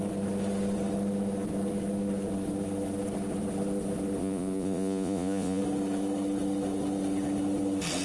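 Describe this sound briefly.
Racing sports-prototype engine idling steadily.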